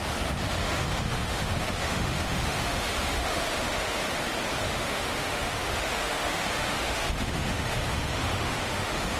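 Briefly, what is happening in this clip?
Surf breaking and washing up the beach, with wind blowing on the microphone; a steady, unbroken noise throughout.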